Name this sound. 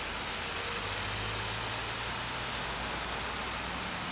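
traffic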